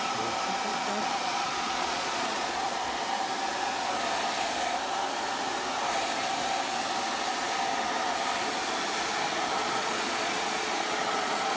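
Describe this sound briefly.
Handheld hair dryer running steadily while blow-drying hair at the roots: a continuous rush of air with a steady hum in it.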